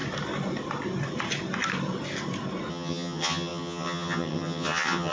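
Small clicks and handling sounds as a DDR3 SO-DIMM RAM module is pressed and worked into a laptop's memory slot. One sharp click about three seconds in, and a cluster of clicks about four and a half seconds in.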